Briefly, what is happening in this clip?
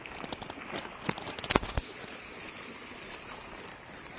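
Crackling clicks from steps and handling among dry reed stalks.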